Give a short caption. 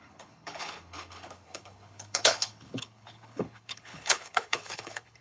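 Clicks, taps and clatter of plastic paint bottles and a plastic tray being handled and set down on a tabletop.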